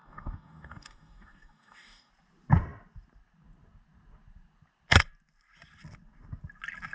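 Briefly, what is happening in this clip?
Water gurgling and sloshing as heard by an underwater camera, broken by several sharp knocks.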